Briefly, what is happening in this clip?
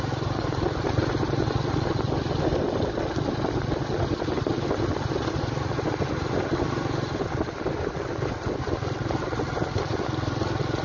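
Small motorcycles riding along a track.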